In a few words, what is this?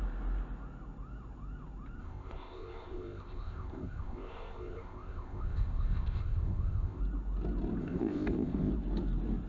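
ambulance siren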